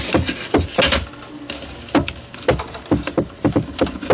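Irregular knocks, clicks and taps of a glass plate and a piece of talc being handled on a plastic tray, the strongest about a second in.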